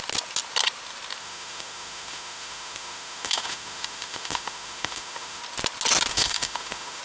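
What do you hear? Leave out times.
Hobby side-cutter nippers snipping plastic model-kit parts from their runners: scattered sharp clicks.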